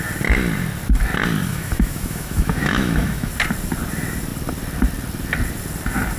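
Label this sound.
dirt bike engine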